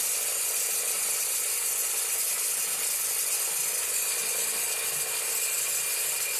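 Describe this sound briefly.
Snowmobile's two-stroke engine running under way, heard from the rider's seat as a steady, rattly buzz.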